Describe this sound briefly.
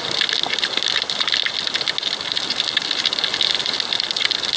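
Coral reef crackle heard underwater: a dense, steady crackling of countless tiny clicks, the typical sound of snapping shrimp colonies on the reef.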